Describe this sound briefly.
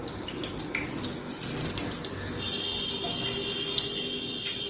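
Samosas shallow-frying in hot oil in a frying pan, nearly golden-brown: a soft, steady sizzle with scattered crackles and pops.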